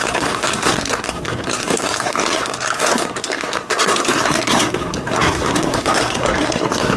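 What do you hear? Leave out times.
Thin clear plastic bag crinkling and crackling as it is handled, a dense run of small crackles.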